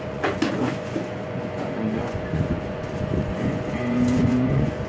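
Clear plastic packaging crinkling as it is handled, over a steady machine hum with two constant tones. About four seconds in, a lower steady drone joins for under a second.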